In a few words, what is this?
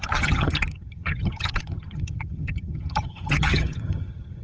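water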